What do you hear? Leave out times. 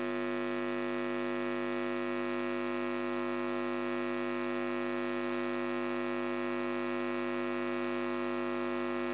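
Steady electrical mains hum: a buzz made of many fixed, unchanging tones.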